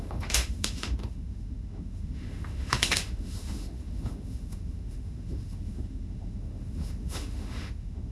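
Scattered light clicks and rustles of something being handled, in a few short clusters, with a heavier soft thump near the end, over a steady low hum.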